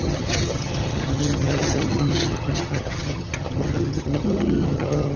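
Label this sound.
bird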